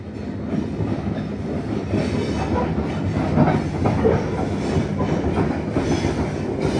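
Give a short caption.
Iron ore train's wagons rolling slowly along the rails, wheels squealing and clanking, heard from on board a wagon.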